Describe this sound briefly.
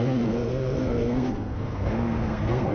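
TM 300 single-cylinder two-stroke motocross bike's engine under hard riding, revving up and down over and over, its pitch climbing again and again as the throttle is opened.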